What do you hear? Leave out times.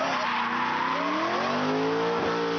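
Supercharged Ford Mustang RTR drift car sliding sideways, its tyres squealing in a long skid.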